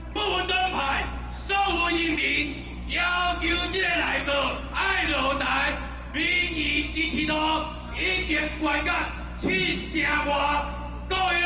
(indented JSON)
{
  "title": "Legislative Yuan, Taiwan - Shouting slogans",
  "date": "2013-10-15 10:24:00",
  "description": "Protest rally, Shouting slogans, Binaural recordings, Sony PCM D50 + Soundman OKM II",
  "latitude": "25.04",
  "longitude": "121.52",
  "altitude": "20",
  "timezone": "Asia/Taipei"
}